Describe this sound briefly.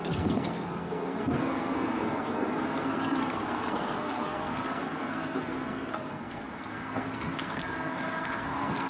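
Grapple skidder's diesel engine running, its pitch shifting as the machine works. Sharp wooden knocks and cracks come as the grapple closes on a bunch of snow-covered logs and branches.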